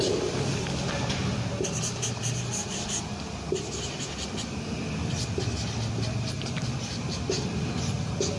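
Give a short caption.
Marker pen writing on a whiteboard: a continuous run of short strokes with faint squeaks, and a few louder taps of the pen on the board.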